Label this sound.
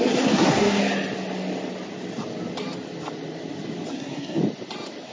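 road traffic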